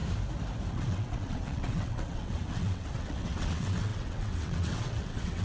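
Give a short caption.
Double-stack container freight train's well cars rolling past close by: a steady low rumble with scattered brief clanks from the wheels and cars.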